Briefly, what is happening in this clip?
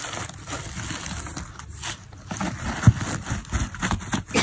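Rustling and crinkling of tissue paper and plastic packaging as a cat rummages through the contents of a cardboard box, with irregular scrapes and soft knocks.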